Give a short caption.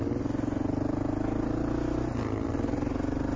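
Kawasaki KLR 650's single-cylinder engine running under way on a gravel road, its pitch rising and falling with the throttle, over a steady haze of wind and tyre noise.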